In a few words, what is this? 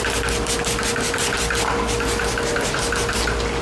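spray bottle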